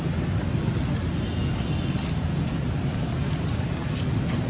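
Steady wind rumble on the microphone: a continuous low noise at an even level, with no distinct events.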